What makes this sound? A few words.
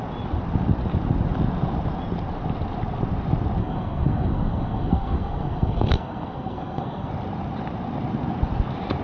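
traffic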